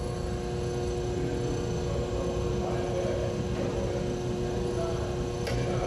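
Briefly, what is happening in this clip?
Steady hum of running industrial machinery from a screen changer test rig, holding a few steady tones over a low rumble.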